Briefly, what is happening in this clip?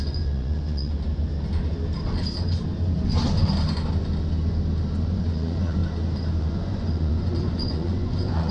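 The interior of a moving MAZ-105 city bus.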